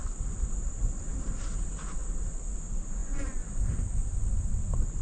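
Insects shrilling in a steady, unbroken high-pitched chorus, over a faint low rumble.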